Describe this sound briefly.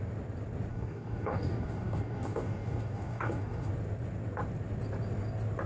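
Fingers clicking against a stainless steel plate as rice and chicken curry are mixed by hand: about five separate short clicks.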